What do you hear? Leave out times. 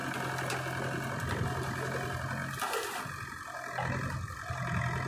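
Tractor diesel engine running a Bull tractor-mounted backhoe as its hydraulic arm digs and pushes into brush.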